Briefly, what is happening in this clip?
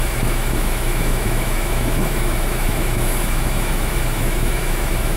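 Steady low hum and hiss of room tone, with the faint scratch of a flexible fountain-pen nib writing on paper.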